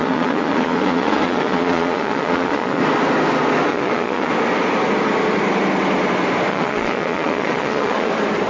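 Diesel lorry engine running steadily as the truck drives up and passes close by.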